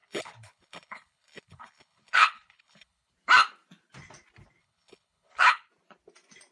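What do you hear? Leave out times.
Chihuahua barking.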